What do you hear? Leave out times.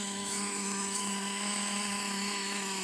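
Traxxas T-Maxx 3.3's two-stroke nitro engine idling steadily.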